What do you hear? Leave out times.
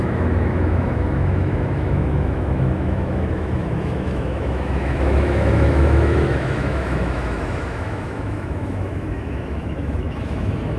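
Motor vehicle noise.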